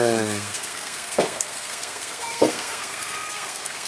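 Steady rain falling, with two sharp taps about a second and a half and about two and a half seconds in.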